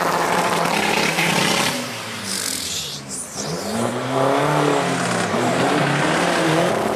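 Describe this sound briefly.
Tuned Seat Ibiza diesel revving hard as it launches from the drag-strip start and accelerates away. The engine pitch climbs and drops again and again.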